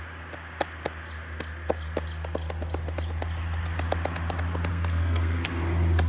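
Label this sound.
ambience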